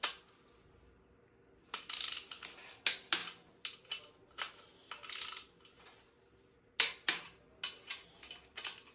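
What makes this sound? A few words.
torque wrench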